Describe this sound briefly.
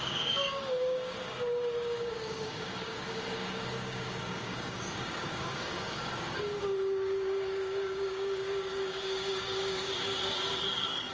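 Free-improvised jazz soundscape: a saxophone holds long notes that step down in pitch over a dense, noisy wash of sound from the rest of the band.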